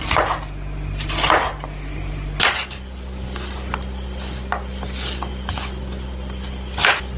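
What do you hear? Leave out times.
Chef's knife slicing zucchini and red bell pepper on a bamboo cutting board.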